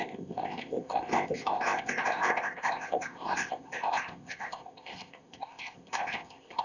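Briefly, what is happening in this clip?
Restored 1891 antique sewing machine, turned by its handwheel, stitching through cloth.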